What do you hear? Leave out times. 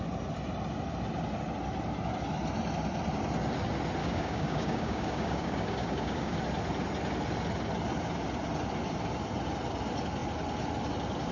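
Lovejeet Crop Star combine harvester running steadily as it cuts and threshes standing paddy.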